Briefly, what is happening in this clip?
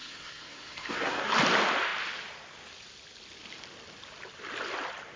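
Small waves washing in over a pebbly shore.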